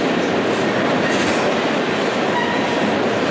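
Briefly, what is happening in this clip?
Covered grain hopper cars of a Canadian Pacific freight train rolling past at a steady pace, steel wheels on rail making a continuous rumble with clicks over the rail joints.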